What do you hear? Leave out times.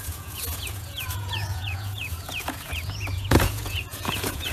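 Newly hatched ducklings peeping: quick runs of short, high, downward chirps that come and go, with a few soft knocks from handling.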